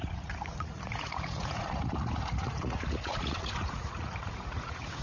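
A fishing rod jerked up from the water, with a sharp swish and splash about three seconds in as the hook and line are yanked out of the canal, over a low steady rumble and small watery clicks.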